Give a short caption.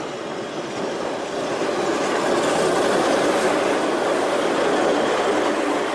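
Keihan Ishiyama-Sakamoto Line trains running on street track. The first fades as it pulls away.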